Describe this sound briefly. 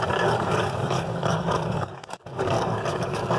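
Scroll saw running, its blade cutting slowly through a thick poplar blank (about 1.25 inches) for a compound cut. The sound is steady and rapid.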